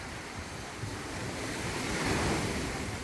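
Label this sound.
ocean waves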